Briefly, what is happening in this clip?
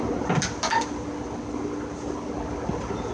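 A steady low hum runs throughout, with a few faint scattered clicks.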